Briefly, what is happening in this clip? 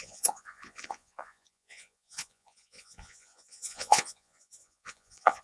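A Dalmatian eating kibble from a plastic slow-feeder bowl: irregular crunching and chewing with sharp clicks.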